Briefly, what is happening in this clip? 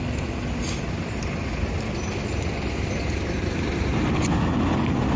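Road traffic passing steadily.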